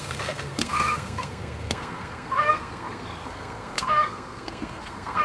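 Chicken clucking: about four short calls roughly a second and a half apart, with a few light knocks of pieces dropping into a metal wok.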